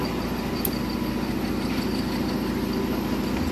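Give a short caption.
CMA Rapid Drill RD-32 CN CNC drilling line running with a steady machine hum.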